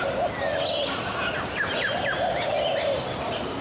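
Wild birds calling at a bushland pond: a run of quick, falling chirps about halfway through, over a lower call that comes and goes.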